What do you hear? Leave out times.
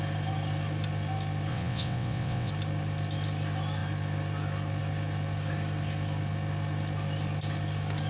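Steady low hum of an aquarium pump with scattered small water drips and bubble pops.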